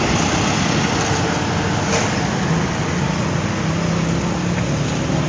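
Street traffic: the steady rush and low engine hum of cars and motorcycles going by on the road, after a brief dropout at the very start.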